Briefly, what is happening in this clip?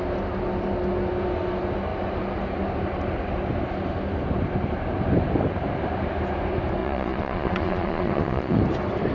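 Steady drone of marine diesel engines, a low engine hum over the wash of water and wind.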